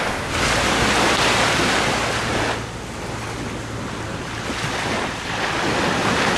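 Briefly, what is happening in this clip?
Sea waves washing up on the shore in repeated surges that swell and fall back.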